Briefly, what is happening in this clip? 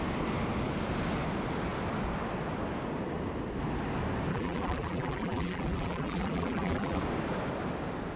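Ocean surf breaking and washing up the sand in a steady, continuous rush, with wind blowing on the microphone.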